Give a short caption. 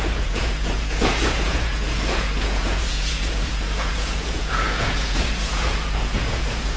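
Steady low hum and hiss of room noise in a training hall, with a few faint soft rustles and knocks from two people gripping and stepping on the wrestling mats.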